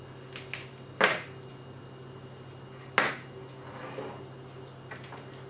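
Two sharp clicks about two seconds apart, with a few lighter ticks, as loose wires and a plastic module box are handled on a table during a bench test of LED daytime running lights.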